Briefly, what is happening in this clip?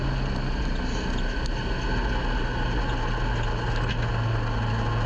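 Ministock speedway car's engine running at steady revs under way, heard from inside the cockpit.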